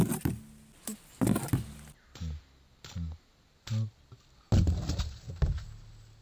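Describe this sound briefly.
Dull thuds and knocks of hands patting and pressing loose sandy soil around a pit trap, several in quick pairs.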